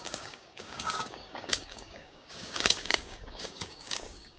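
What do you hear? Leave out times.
Footsteps and brush rustling on a forest trail: uneven crackling of dry leaves and twigs underfoot as people push through dense undergrowth.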